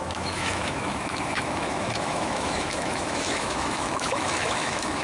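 Water splashing and trickling at the pond surface as a hooked crucian carp is pulled in on a float rod: a steady wash with scattered sharp little splashes.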